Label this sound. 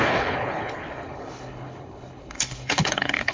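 shotgun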